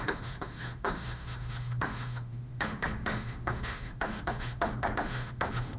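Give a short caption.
Chalk writing on a blackboard.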